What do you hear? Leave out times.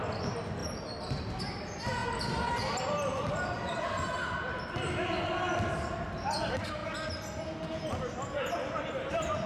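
Basketball being dribbled and bounced on a wooden gym floor during play, with repeated knocks echoing in a large hall. Players' and spectators' voices call out over it.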